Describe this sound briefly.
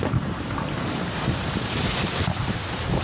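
Fireworks display: aerial shells bursting in many irregular bangs, some close together, over a constant crackle.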